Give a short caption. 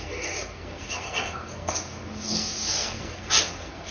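Felt-tip marker scratching back and forth on paper as an area is coloured in, faint.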